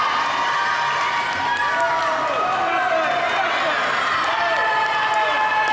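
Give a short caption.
Swim-meet crowd of teammates and spectators cheering on swimmers mid-race: many young voices yelling together, with long drawn-out shouts overlapping throughout.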